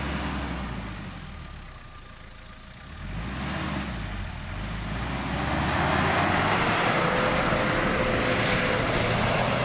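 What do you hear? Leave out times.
Hyundai Galloper 4x4's engine revving up and easing off again and again as it drives over rough grassy ground, with the pitch rising and falling several times.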